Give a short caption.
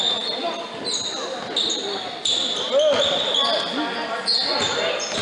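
Basketball game sounds in a gymnasium: a basketball bouncing on the hardwood floor in repeated knocks, short high sneaker squeaks, and a steady babble of spectators' and players' voices echoing in the hall.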